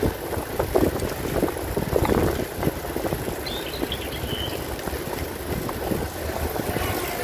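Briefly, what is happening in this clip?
Wind buffeting the microphone over the rolling rumble of a bicycle ride on asphalt, in uneven gusts with a few short knocks.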